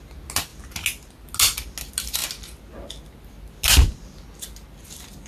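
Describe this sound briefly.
Scattered plastic clicks and taps from acrylic paint markers being handled.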